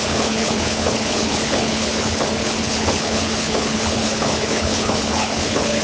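1955 Lobnitz-built 800 hp triple-expansion reciprocating steam engine running: a steady mechanical clatter with a quick, even rhythmic beat over a constant hum.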